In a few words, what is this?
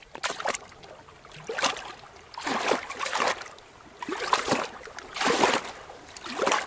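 lake waves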